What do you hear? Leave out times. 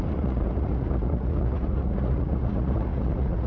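Steady wind rush on the microphone of a camera on a moving vehicle, with a low drone of travel noise underneath.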